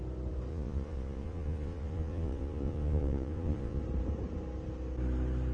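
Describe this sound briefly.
Motorboat engine running steadily under way, with water rushing past the hull and wind on the microphone.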